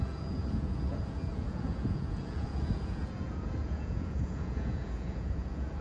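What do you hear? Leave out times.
Steady low rumble of a ferry boat's engine under way, with wind and water noise over the open deck.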